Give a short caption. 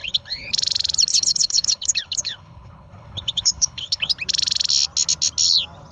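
Wild-caught European goldfinch singing.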